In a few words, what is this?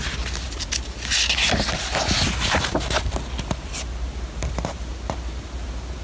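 page turn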